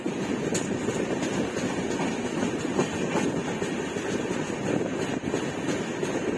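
Indian Railways express train running along the track: a steady noise of coach wheels on the rails, heard from an open doorway of a moving coach.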